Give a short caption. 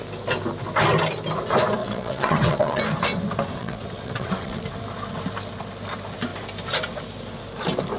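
A tracked JCB excavator's diesel engine runs steadily under load while its steel bucket scrapes and knocks against rock, with stones clattering and tumbling down in irregular bursts throughout.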